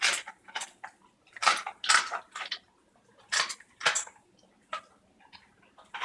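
German Shepherd dog eating, chewing and smacking its lips with wet, irregular clicks and squelches, about one to two a second.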